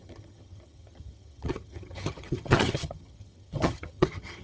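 Printed paper sheets rustling as they are handled and flipped, in a string of short rustles that begin about one and a half seconds in.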